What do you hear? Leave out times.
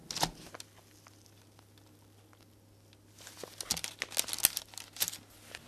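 A plastic piping bag crinkling and crackling in the hands as stiff chocolate cookie batter is squeezed out onto parchment paper. The crackles come in scattered clicks.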